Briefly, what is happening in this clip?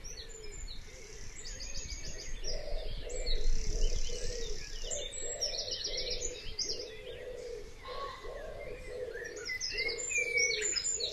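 Birds chirping.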